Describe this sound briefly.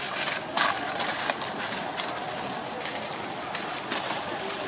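Steady outdoor background hiss.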